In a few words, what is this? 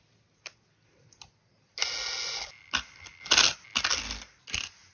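impact driver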